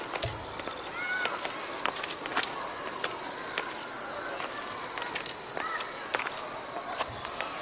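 Forest insects buzzing in a steady, high-pitched chorus, with short chirping calls every second or two and a few soft taps and thumps.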